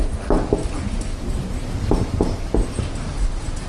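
Marker pen writing on a whiteboard: a string of short, sharp squeaks and taps as letters are stroked out, in two clusters with a pause between.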